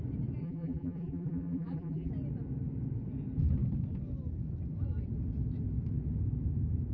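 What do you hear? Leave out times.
Airliner cabin noise during landing: a steady low rumble of engines and airflow.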